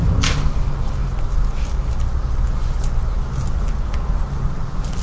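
Hands handling deco mesh and zip ties on a wreath board: a sharp click about half a second in, then a few fainter ticks and light rustles, over a steady low hum.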